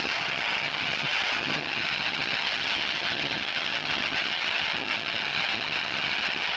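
Steady FM static hissing from the speaker of a Baofeng BF-F8HP handheld radio tuned to 145.800 MHz. The squelch is open and no signal is coming down from the ISS between the astronaut's transmissions.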